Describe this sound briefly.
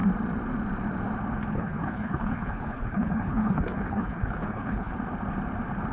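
Underwater ambience picked up by a submerged camera: a steady muffled hum and hiss with a low rumble that swells and fades in slow pulses, and scattered faint clicks.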